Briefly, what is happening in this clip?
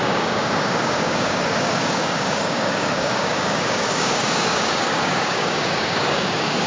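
Storm surf breaking and washing up a sandy beach: a steady roar of waves.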